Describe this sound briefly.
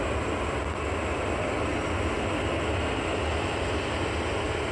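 Airbus A320-200 jet engines at takeoff thrust.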